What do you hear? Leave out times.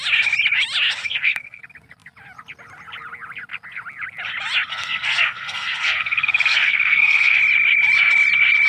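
Bush quail calls played through a loudspeaker as a hunting lure: a dense, rapid chatter over a steady high whistling tone.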